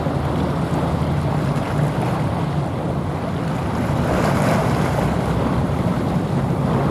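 Low steady drone from a passing container ship, with the rush of its bow wave and water and wind buffeting the microphone. A louder rush of noise swells about four and a half seconds in.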